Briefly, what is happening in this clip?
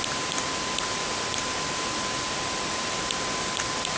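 Irregular clicking of a computer mouse, the clicks bunching into quick runs a few times, over a steady hiss and a faint steady high tone.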